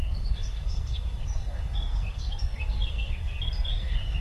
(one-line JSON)
{"title": "Berlin, Buch, Mittelbruch / Torfstich - wetland, nature reserve", "date": "2020-06-18 21:00:00", "description": "21:00 Berlin, Buch, Mittelbruch / Torfstich 1", "latitude": "52.65", "longitude": "13.50", "altitude": "55", "timezone": "Europe/Berlin"}